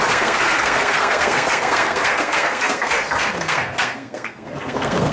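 Theatre audience applauding, a dense patter of many hands clapping that thins out about four seconds in.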